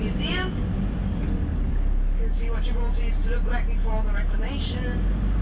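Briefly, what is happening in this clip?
Minibus engine running and road noise heard from inside the cabin while driving, a steady low hum that shifts in pitch a few times, under indistinct talking.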